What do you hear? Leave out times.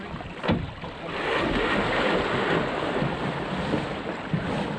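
Wind buffeting the microphone over water rushing and slapping along the hull of a National 18 sailing dinghy under way.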